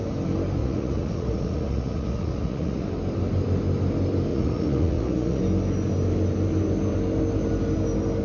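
Steady drone of a de Havilland Canada DHC-6 Twin Otter floatplane's PT6A turboprop engine and propeller, heard from inside the cabin as the plane moves across the water.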